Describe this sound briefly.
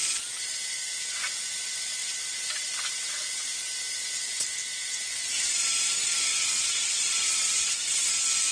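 A small electric power tool whining as it spins a brass rifle cartridge case against an abrasive pad, with a steady gritty sanding hiss. The motor's pitch wavers and dips as pressure comes on and off. The hiss drops back and picks up again several times.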